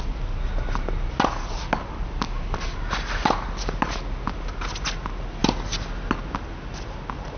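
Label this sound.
tennis ball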